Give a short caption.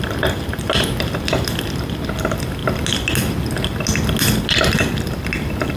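Carbonated water fizzing in a glass mug: scattered small pops and crackles of bursting bubbles at an irregular pace.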